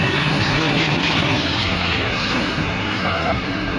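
A motor vehicle engine running close by, its noise swelling about a second in and then easing off, with faint voices in the background.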